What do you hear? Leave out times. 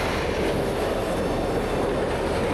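Crude oil train's tank cars rolling past: a steady rumble and rattle of steel wheels on the rails.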